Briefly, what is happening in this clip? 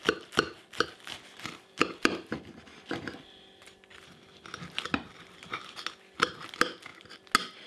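Kitchen knife sawing through the crisp baked tortilla crust of a chicken pot pie on a plate.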